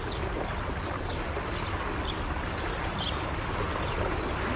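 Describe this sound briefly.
Small tour boat under way on a river: steady rushing water and a low, continuous hum.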